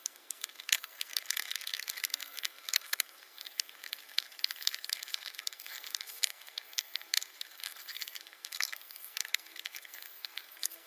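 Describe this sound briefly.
Small clicks, taps and rattles of plastic pressure-washer parts being handled and fitted together by hand.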